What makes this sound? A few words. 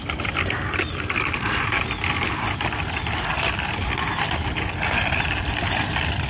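bicycle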